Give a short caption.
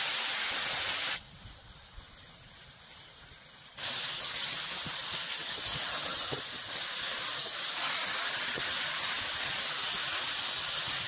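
Thick cuts of meat sizzling loudly in hot oil in a cast iron skillet.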